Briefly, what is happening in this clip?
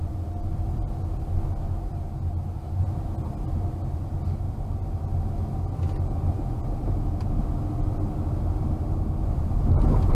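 Car cabin while driving slowly: steady low engine and road rumble.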